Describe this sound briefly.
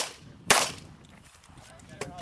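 Glock 34 9mm pistol fired in fast strings, dozens of shots in all, with steel targets ringing when hit.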